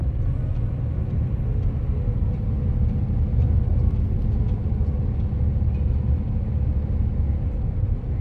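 Steady low rumble of a semi truck cruising at highway speed, heard inside the cab: engine drone mixed with tyre and road noise.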